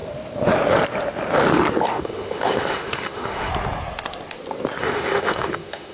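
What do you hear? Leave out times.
Metal hand-tool and fastener noises while a motorcycle final drive housing is bolted onto its studs.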